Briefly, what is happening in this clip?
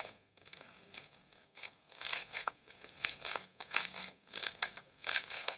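Hands kneading and squeezing fluffy slime.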